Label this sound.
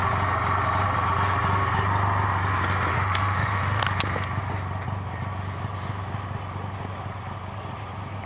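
snowmobile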